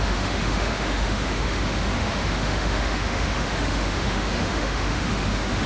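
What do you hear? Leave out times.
A large waterfall's steady, unbroken rush of falling water crashing onto boulders, heard close to its base.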